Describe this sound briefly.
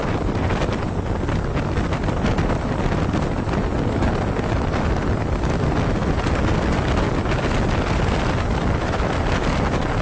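Steady wind rush buffeting the microphone of a motorcycle riding at highway speed, with the bike's engine and road noise running underneath.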